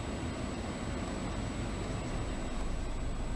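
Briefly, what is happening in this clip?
Car cabin noise while driving.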